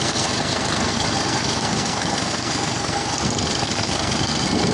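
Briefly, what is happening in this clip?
Massey Ferguson TEF-20 tractor's four-cylinder diesel engine running, first ticking over at idle.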